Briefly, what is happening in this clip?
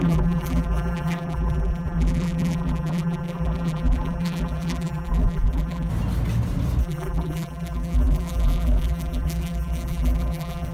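Steady low rumble of vehicle traffic, with the scrubbing of wet sandpaper rubbed by hand over an aluminum wheel rim.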